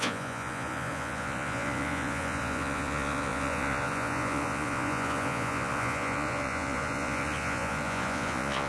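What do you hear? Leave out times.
Caterpillar 312C excavator's diesel engine running steadily as it digs and loads.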